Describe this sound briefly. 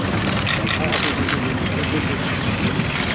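Outdoor background of a steady low rumble, typical of distant traffic.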